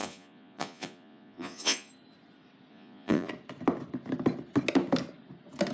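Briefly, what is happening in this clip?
Handling clatter on a table: a series of knocks, clicks and rubbing as things are picked up and set down.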